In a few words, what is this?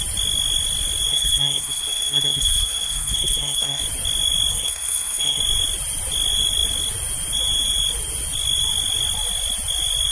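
cricket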